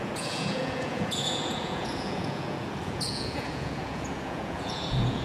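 A volleyball thuds once on a sports-hall floor, the loudest sound, about five seconds in. Before it come several short, high squeaks of players' shoes on the court.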